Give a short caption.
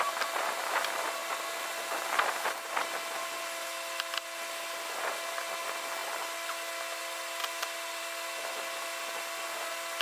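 A steady hum of several tones over a hiss.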